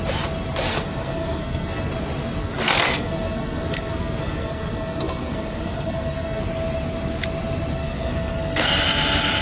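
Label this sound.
drill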